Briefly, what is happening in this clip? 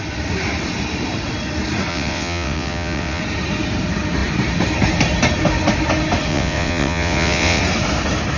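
Freight train passing close by.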